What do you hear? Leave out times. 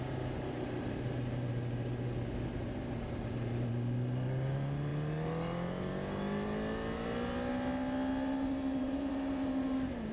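Kawasaki Ninja ZX-10R's inline-four engine under riding on a race track.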